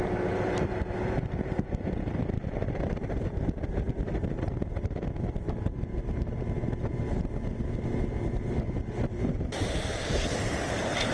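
Bass boat's outboard motor running at planing speed, with wind rushing over the microphone. About nine and a half seconds in, a loud hiss of water spray from the wake along the hull joins in.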